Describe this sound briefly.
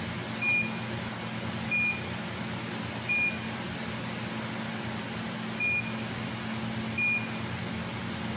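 Button-press beeps from a CNC laser cutter's controller keypad: six short, high, identical beeps at irregular intervals, one per key press, over a steady low hum.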